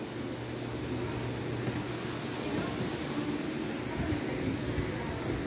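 Refrigerator compressor running with a steady low hum while the system is on the gauges for charging, with a few soft knocks about four to five seconds in.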